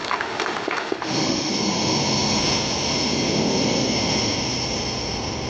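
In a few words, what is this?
applause, jet engine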